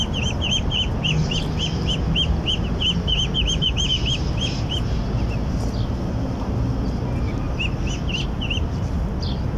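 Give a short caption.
Muscovy ducklings peeping in quick runs of short, high peeps that come and go several times, over a steady low background noise.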